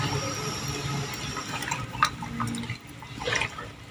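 A Rottweiler eating kibble and carrots from a plastic bowl: faint, wet chewing and mouth clicks, with one sharper click about two seconds in.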